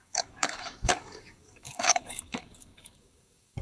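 A few short clicks and knocks from a van's leather captain seat being adjusted, as its leg rest and backrest are brought back up to sitting position.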